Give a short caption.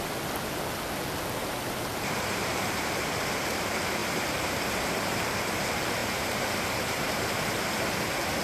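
Steady rush of a mountain stream and small waterfall pouring over rocks. Its tone changes abruptly several times as the recording cuts between spots.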